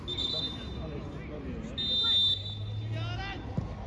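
Two short, high whistle blasts, one near the start and one about halfway, over spectators' voices.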